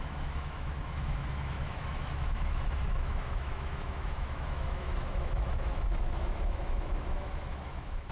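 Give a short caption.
Diesel semi-trucks, Peterbilts among them, driving slowly past one after another, a steady low engine rumble.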